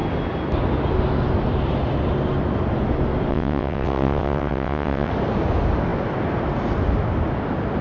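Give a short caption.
Steady wind rumble on the microphone of a kayak-mounted camera, with sea water moving against the kayak's hull.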